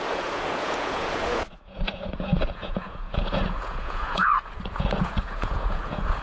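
Steady wind and lake-surf hiss, cut off abruptly about one and a half seconds in. Then muffled sound from a GoPro action camera takes over: irregular thuds and splashes of feet running through shallow lake water, with brief voices.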